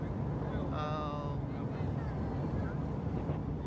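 Steady low road and engine rumble of a vehicle driving at speed on a paved highway, with wind on the microphone. A brief held voice-like note sounds about a second in.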